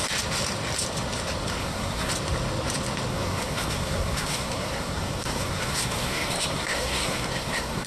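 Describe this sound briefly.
A sheet of origami paper being folded and creased by hand: scattered crisp ticks and crackles of the paper.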